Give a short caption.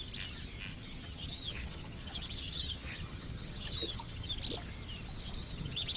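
Outdoor nature ambience: a steady high-pitched insect trill runs throughout, with birds calling short, repeated chirps over it.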